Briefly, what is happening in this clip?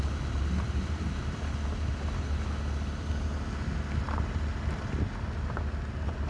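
Car driving slowly on a dirt road, heard from inside the cabin: a steady low rumble of engine and tyres, with wind buffeting the microphone.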